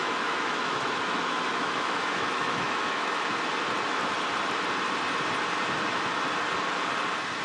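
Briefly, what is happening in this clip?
Steady cabin noise of a helicopter in flight: an unbroken engine and rotor din with a faint steady whine.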